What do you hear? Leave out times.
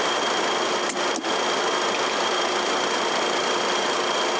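Steady rushing noise of an airliner cockpit on approach, airflow and engine noise with a thin steady high whine.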